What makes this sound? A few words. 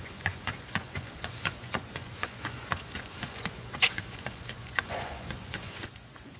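horse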